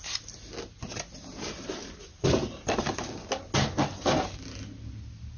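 Handling noise from hands holding and tilting a thick trading card: scattered soft clicks and rustles, with two sharper knocks about two and a half and three and a half seconds in.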